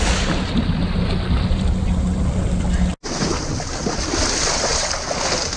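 Water splashing and churning at a boat's side as a hooked billfish thrashes, with wind on the microphone. A steady low hum of the boat's engine runs under the first three seconds. The sound breaks off for an instant a little over three seconds in, then the splashing and wind resume.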